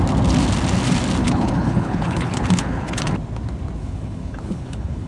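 Rain hitting a moving car's roof and windshield, heard inside the cabin over steady road and engine rumble. The rain noise cuts off suddenly about three seconds in, leaving only the lower car running sound.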